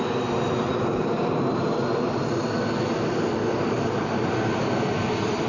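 F-35B fighter's jet engine running at taxi power: a steady jet rush with a thin high whine that edges slightly up in pitch.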